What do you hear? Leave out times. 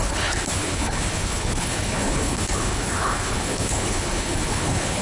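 Computer mouse clicking: a handful of sharp clicks.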